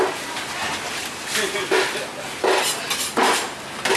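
Butcher's knife knocking and scraping against a stainless-steel table and bone while a side of pork is cut up: several sharp clacks at irregular intervals, the loudest near the end.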